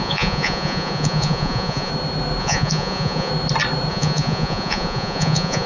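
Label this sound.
computer mouse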